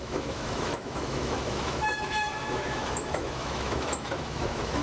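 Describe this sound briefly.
R42 subway train rolling slowly along elevated track, heard from the open gap between two cars: a steady rumble with clicking over the rail joints.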